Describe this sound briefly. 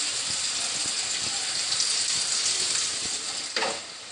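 Chopped onions sizzling in hot oil in a non-stick kadai, a steady crackling hiss that slowly weakens.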